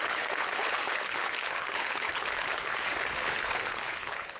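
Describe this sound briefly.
Audience applauding in a theatre.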